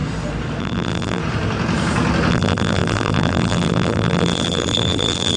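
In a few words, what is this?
vehicle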